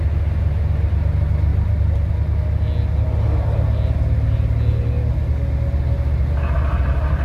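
Steady low rumble of a truck's engine and running gear, heard from inside the cab while driving, with a brief higher-pitched noise near the end.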